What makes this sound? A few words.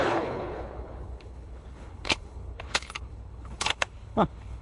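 rifle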